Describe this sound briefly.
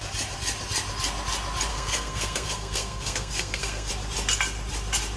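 Hand hammer striking a red-hot steel cleaver blade on an anvil in rapid, repeated blows.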